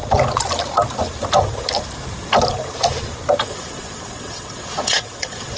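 Small waves lapping and slapping against the hull of an outrigger boat, giving irregular knocks and splashes, with one sharper knock about four and a half seconds in.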